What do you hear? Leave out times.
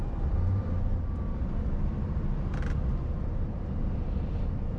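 Scania S770's 16.4-litre V8 diesel engine running steadily under way, a constant low drone mixed with road and tyre noise, heard from inside the truck's cab.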